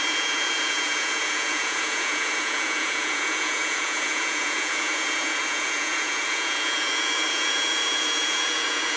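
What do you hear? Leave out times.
Electric heat gun running steadily, a fan whoosh with a thin whine, blowing hot air to shrink heat-shrink tubing over a coax cable's ferrite beads.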